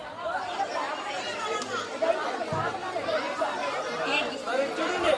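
Many people talking at once: overlapping chatter with no single voice standing out.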